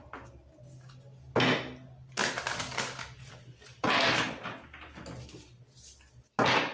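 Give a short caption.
A deck of tarot cards being shuffled by hand.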